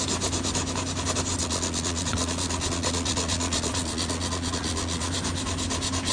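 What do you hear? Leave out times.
Graphite pencil shading on drawing paper, held on its side.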